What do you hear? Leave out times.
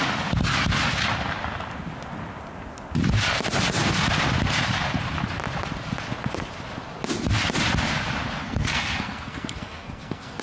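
Fireworks display.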